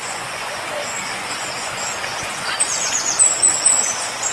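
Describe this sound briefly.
Steady rushing of a swollen, flooded river.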